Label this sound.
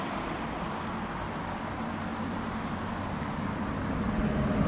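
traffic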